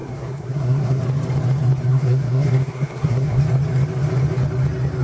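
A 1969 Ford Mustang's 429 V8 idling steadily, its low exhaust note pulsing evenly.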